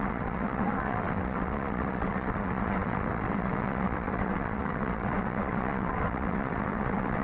on air... in atterraggio (landing) per Milano Linate
in aereo da Palermo a Milano stiamo cominciando la disceda per Linate.(Romanlux) edirol r-09hr